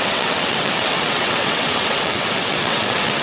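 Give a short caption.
Small waterfalls and a mountain stream rushing over stones: a steady rush of water that does not let up.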